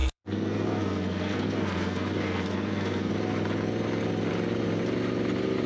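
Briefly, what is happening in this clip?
Side-by-side UTV engine running steadily at an even speed.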